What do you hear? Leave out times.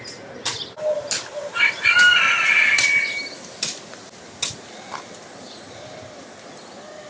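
Chickens clucking in short repeated calls.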